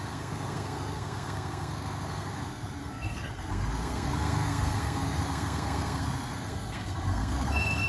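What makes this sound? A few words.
rolloff truck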